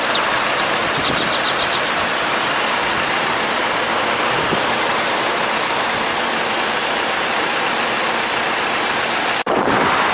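Steady wind and road noise from a motorcycle riding through city traffic, a constant even rush with no clear engine note.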